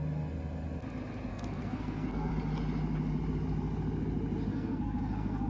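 Hennessey Mammoth 1000 Ram TRX's supercharged 6.2-litre V8 running as the truck drives by at trail speed. The engine note is deep and steady.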